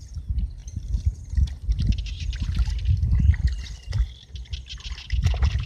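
Shallow muddy water sloshing and splashing as a plastic basket is scooped through it and lifted out, with drips and the wet squelch of boots in mud. The splashes come in quick irregular bursts over a steady low rumble.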